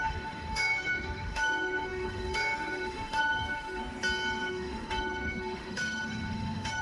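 Church bell ringing for noon, swung and struck a little more than once a second, each stroke ringing on into the next.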